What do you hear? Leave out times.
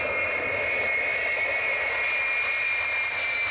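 Tupolev Tu-154M's three low-bypass Soloviev D-30KU-154 turbofans on landing approach: a steady high-pitched whine grows louder as the jet comes in.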